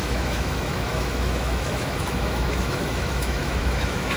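Steady low rumble of pit-area background noise with a faint hiss above it. There are no distinct knocks or engine notes.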